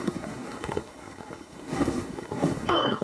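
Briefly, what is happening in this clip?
Hands handling craft materials and a wine glass on a wooden table: several short rustles and knocks.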